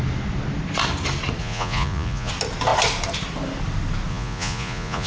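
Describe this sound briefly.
Metal tongs and a spatula clicking and scraping against a wok and crab shells as cooked mud crabs are lifted onto a plate.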